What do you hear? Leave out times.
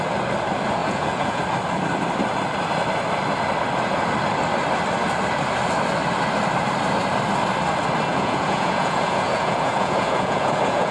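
A freight train's open gondola wagons rolling steadily past, steel wheels running on the rails.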